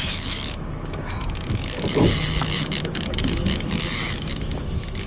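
Fishing boat's motor running steadily, with patches of wind hiss on the microphone and a short louder sound about halfway through.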